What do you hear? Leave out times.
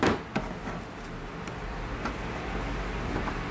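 Kitchen knife cutting strawberries on a cutting board.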